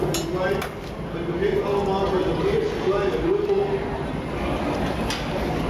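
A few sharp metallic clinks of glassblowing hand tools against the blowpipe and steel bench, two in the first second and another near the end, over people talking in the background.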